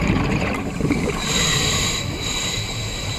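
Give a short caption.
Scuba regulator breathing heard underwater: a hissing inhale with a thin whistle.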